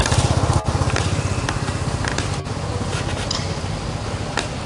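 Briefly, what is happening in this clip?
A motorbike passes along the road.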